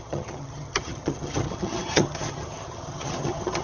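A few sharp wooden knocks and light scrapes as a wooden hive box used as a swarm trap is pushed and shifted into place on its wooden stand.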